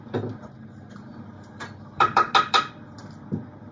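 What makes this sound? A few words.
carpentry work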